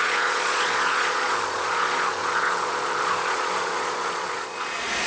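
Pressure washer running, a steady motor hum with the hiss of its water spray; the hum changes pitch about four and a half seconds in.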